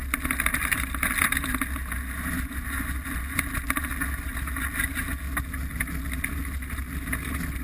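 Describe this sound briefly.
Steady wind rumble on a bike-mounted camera's microphone as a Liteville 301 full-suspension mountain bike rides down rough singletrack, with the tyres rolling over dirt and stones and the bike rattling in many small clicks.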